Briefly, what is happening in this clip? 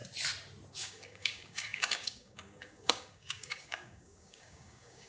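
Side cutters snipping and trimming at a motorcycle's handlebar switch housing: a scattered series of small faint clicks and snips.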